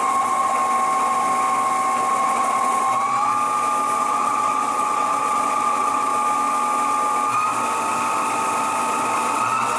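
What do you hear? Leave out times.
Spindle of a 1997 Bridgeport Powerpath 15 CNC lathe running, the chuck and workpiece spinning without cutting.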